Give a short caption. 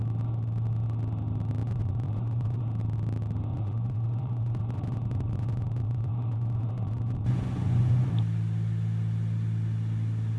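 Cessna 310Q's twin piston engines and propellers droning steadily in cruise, heard inside the cockpit, the low hum swelling and fading slowly.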